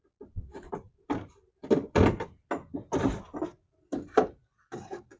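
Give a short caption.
Power window regulator being fitted into a car door's bare inner steel panel: a run of irregular metal knocks and rattles, with short silent gaps between them.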